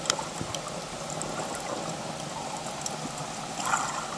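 Underwater ambience on a coral reef recorded through the camera's housing: a steady watery hiss with a low hum and scattered sharp clicks and crackles.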